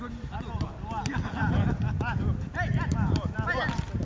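Players calling out in short shouts during a football passing drill, with a few sharp knocks of the ball being kicked.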